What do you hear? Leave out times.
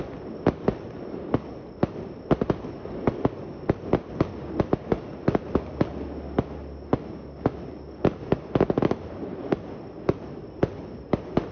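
Fireworks display.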